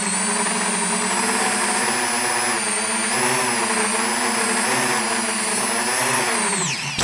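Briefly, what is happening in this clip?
Motors and propellers of a 7-inch FPV quadcopter whining, heard from its onboard camera, the pitch rising and falling with the throttle.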